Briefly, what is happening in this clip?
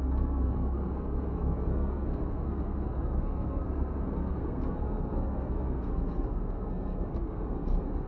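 Car cabin noise while driving at road speed.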